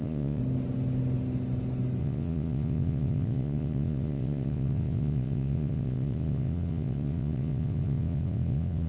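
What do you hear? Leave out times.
Beechcraft V-tail Bonanza's single six-cylinder piston engine and propeller droning steadily, heard from inside the cockpit.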